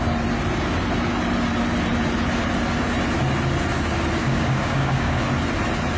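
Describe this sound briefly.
Diesel engine and hydraulics of a Caterpillar 319D LN excavator running steadily under load, with a low rumble and a hum that shifts in pitch now and then.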